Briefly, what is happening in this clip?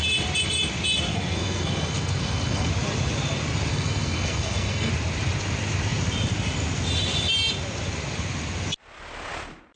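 Street traffic: a steady low rumble of vehicle engines with short vehicle-horn toots several times.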